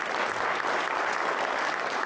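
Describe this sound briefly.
Audience applauding.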